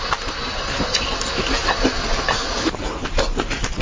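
Eggshell crackling and small clicks as a boiled egg is peeled by hand close to the microphone, in a dense, irregular run of crackles.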